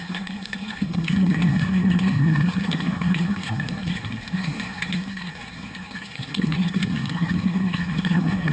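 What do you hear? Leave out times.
Scuba diver's breathing through a regulator heard underwater.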